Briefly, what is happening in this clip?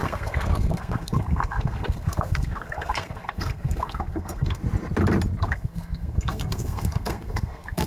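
Small waves lapping and gurgling against a kayak hull with gusty wind rumbling on the microphone.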